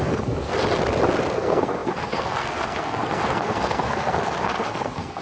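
Steady wind noise on the microphone over the wash of surf on the beach.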